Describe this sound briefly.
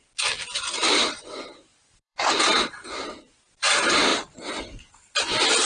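Steel shovel scraping and pushing dry concrete mix.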